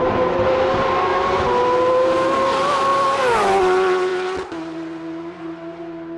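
The supercharged inline-four engine of a Kawasaki H2R at full throttle, its high whine climbing slowly as the bike approaches at speed. About three seconds in it passes close by and the pitch drops sharply as it goes away. Just after, the sound cuts abruptly to a quieter, steady drone.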